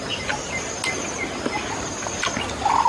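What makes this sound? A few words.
bird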